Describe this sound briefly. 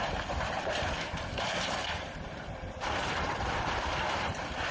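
Hydraulic excavator demolishing a wooden grain elevator: its diesel engine runs steadily underneath while timbers crack and debris crashes down in several long, loud spells.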